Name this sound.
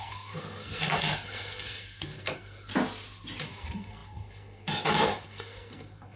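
screwdriver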